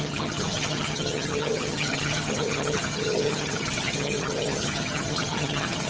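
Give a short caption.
Small garden waterfall trickling steadily down stacked stones into a koi pond.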